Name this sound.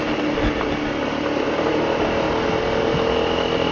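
scooter engine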